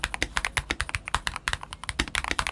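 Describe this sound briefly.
Typing on an Eyooso K620 tenkeyless mechanical keyboard fitted with lubed Akko Rose Red linear switches and YMDK OEM PBT keycaps, the case modded with bike weights, a silicone pour and three layers of tempest tape. A few scattered keystrokes come first.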